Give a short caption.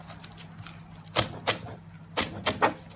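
Fresh coriander being finely chopped with a large kitchen knife.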